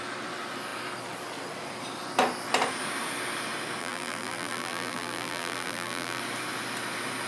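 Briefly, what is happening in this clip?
Propane torch flame hissing steadily while it heats a copper pipe fitting for soldering. A few sharp taps are heard.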